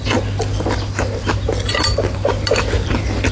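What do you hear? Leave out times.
Close-up wet chewing, lip smacking and mouth clicks of a man eating a soupy raw pig's blood dish with offal and fresh herbs.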